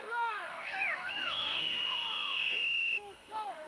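Shouting from the sideline, then a referee's whistle blown in one steady high blast of about two seconds, starting about a second in and cutting off sharply.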